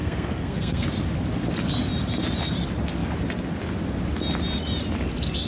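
Black-capped chickadees calling faintly: a few short series of high, repeated call notes, about a half, one and a half and four seconds in, over a low steady background rumble.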